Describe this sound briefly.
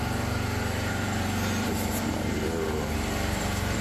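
Loud, steady drone of a running engine, the background noise from other activity going on around the building.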